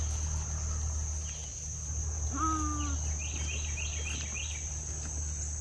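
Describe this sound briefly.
Steady high-pitched insect chorus in grassy pasture over a faint low rumble.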